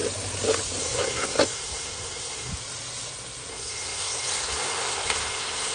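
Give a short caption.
Onion-tomato masala sizzling in hot oil in a wok as ground spices are tipped in and stirred with a steel ladle, the ladle scraping and knocking against the pan.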